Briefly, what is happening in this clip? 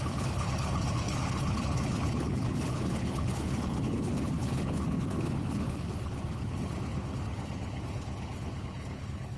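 1995 Mexican Volkswagen Beetle's air-cooled flat-four engine idling steadily, still cold shortly after a cold start.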